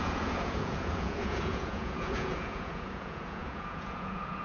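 Train running past on the tracks, a steady rumble that dies away over the first few seconds.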